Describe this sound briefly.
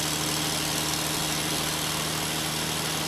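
Large truck engine running steadily under way.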